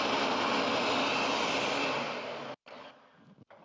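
Countertop blender motor running steadily at full speed, blending a thick Greek-yogurt and parmesan Caesar dressing, then cutting off abruptly about two and three-quarter seconds in.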